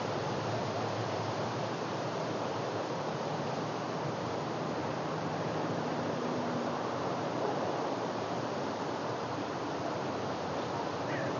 Neringos Lighthouse, Lithuania - Lighthouse
Recordist: Saso Puckovski. The recorder was placed about 20m to the right of the lighthouse on the ventilation unit. Other sounds include random tourists passing, frogs in the distance. Calm weather, light wind, sunny day. Recorded with ZOOM H2N Handy Recorder, surround mode.